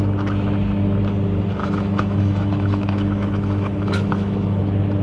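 Light crinkles and small clicks of a cardboard headlamp bulb box being handled and turned in the fingers, the sharpest click about four seconds in, over a steady low hum.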